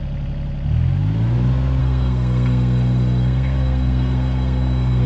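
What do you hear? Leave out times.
John Deere 26G mini excavator's diesel engine running steadily.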